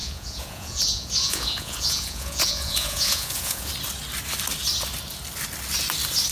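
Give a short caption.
Wet sand-cement paste squelching and slopping as hands squeeze and dip lumps of it in a bowl of cement slurry, with a few sharp clicks along the way.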